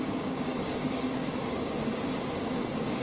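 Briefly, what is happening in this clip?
Cockpit noise of a Canadair CT-114 Tutor jet in formation flight: its single J85 turbojet and the rushing air make a steady, loud drone with a constant low hum and an even hiss.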